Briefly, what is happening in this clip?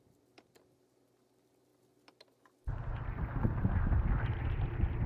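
Rain and wind noise on the camera microphone.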